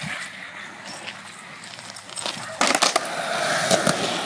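Skateboard: a quick run of sharp clacks from the board about three seconds in, then its wheels rolling steadily on concrete.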